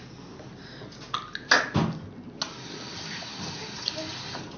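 A few knocks and a clatter, the loudest about two seconds in, then a kitchen sink tap running steadily from a little past halfway until just before the end.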